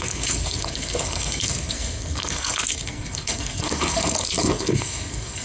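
Water trickling and splashing as goat liver, lung and fat are washed by hand, with irregular light knocks and clicks and a louder knock near the end.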